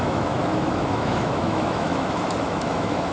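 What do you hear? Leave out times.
Concrete mixer trucks' diesel engines running steadily at idle in a queue, a continuous low rumble.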